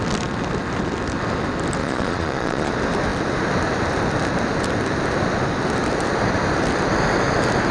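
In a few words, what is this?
RC plane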